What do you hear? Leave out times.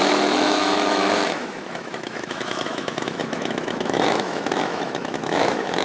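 The small piston engines of a twin-engined radio-controlled model airplane running on the ground.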